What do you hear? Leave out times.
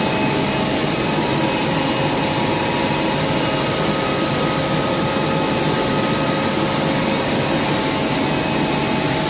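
Flour mill machinery running: a loud, steady mechanical din with faint steady whining tones over it.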